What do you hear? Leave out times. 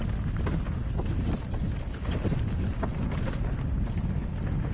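Wind buffeting the GoPro's microphone during a fast mountain-bike descent, a steady low rumble, with frequent short clicks and rattles from the bike and its tyres on a dusty, loose dirt trail.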